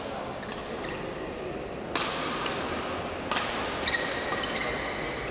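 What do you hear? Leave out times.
Badminton rackets striking a shuttlecock in a rally.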